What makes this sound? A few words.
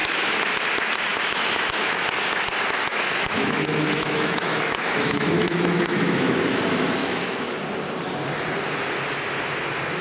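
crowd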